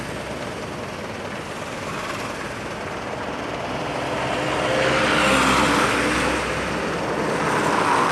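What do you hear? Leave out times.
Highway traffic: vehicles, motorcycles among them, passing close by one after another, each rising and fading, over a steady background hum.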